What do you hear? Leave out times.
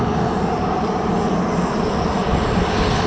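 Steady whine of jet aircraft turbines running, a constant hum with held tones over a rushing noise, and a low irregular rumble of wind on the microphone.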